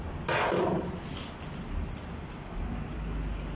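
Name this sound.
plastic wrap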